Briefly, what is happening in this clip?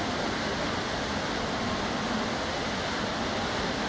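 Small waterfall pouring over rock ledges: a loud, steady rush of falling water.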